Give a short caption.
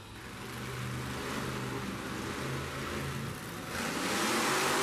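Monster truck engines revving hard, the pitch sweeping up and down as the trucks spin donuts.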